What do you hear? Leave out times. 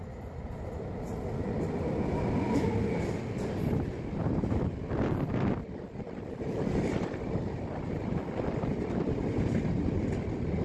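Express train coaches rushing past at speed, wheels clattering over the rail joints.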